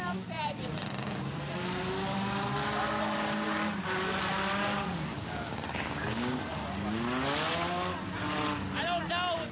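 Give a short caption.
Several four-cylinder race cars accelerating and driving around a dirt track, their engines revving up and down over and over as they race.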